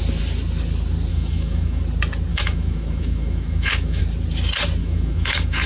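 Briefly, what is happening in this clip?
Scattered light clicks and taps of a pencil and a metal speed square being handled against a ceramic tile while a cut line is marked.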